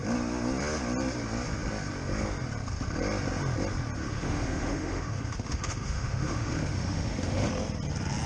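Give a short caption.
Enduro dirt bike engine, heard from the rider's helmet camera, with the revs rising and falling repeatedly as it is ridden. Occasional knocks come from the bike over the ruts.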